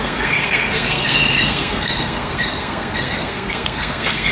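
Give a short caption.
Outdoor ambience: a steady low rumble under many short, high chirping calls, several sweeping down in pitch.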